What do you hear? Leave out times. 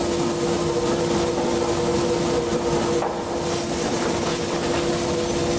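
Steady, loud din of forge-shop machinery: a constant hiss with two steady humming tones, without distinct hammer blows.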